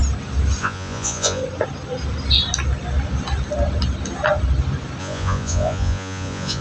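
A handful of faint, scattered clicks and crinkles from the woven plastic sack under a kitten and a cat as they shift on it and a hand pets the kitten.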